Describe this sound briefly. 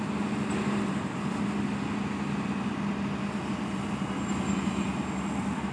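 Diesel engines of heavy construction machinery running steadily, with a strong constant hum.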